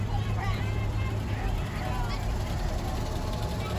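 Steady low rumble of a slow-moving vehicle's engine, with scattered voices of an onlooking crowd over it.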